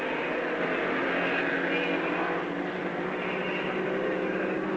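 Steady drone of distant racing-car engines, a level hum that grows slowly louder.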